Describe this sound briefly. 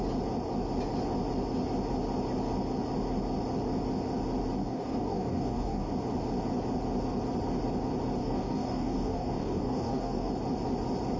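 Diesel locomotive engine idling with a steady low hum.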